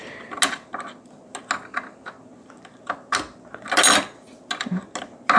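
Small metal parts of a Kenmore sewing machine's bobbin hook assembly clicking and scraping as fingers try to seat them. The taps are irregular, with a louder clatter about four seconds in and another near the end.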